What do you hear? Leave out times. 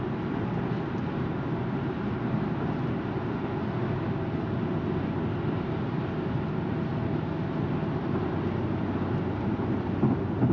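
Steady low rumble of a running vehicle.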